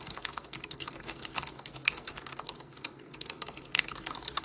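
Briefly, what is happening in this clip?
Typing on a split Alice-layout mechanical keyboard with lubed ZealPC Zilent v2 silent tactile switches on 62g springs, an acrylic plate and case, and GMK Cherry-profile ABS keycaps. Keystrokes come in a steady stream.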